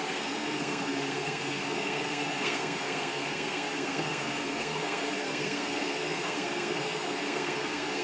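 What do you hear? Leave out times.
Electric stand mixer running steadily, mixing biscuit dough in its stainless steel bowl.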